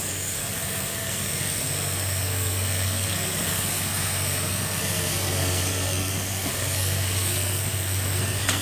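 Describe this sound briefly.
Hitachi crawler excavator's diesel engine running with a steady hum while the machine works.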